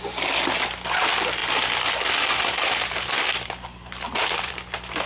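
Plastic packaging crinkling and rustling as it is handled: a long stretch, then a shorter one about four seconds in.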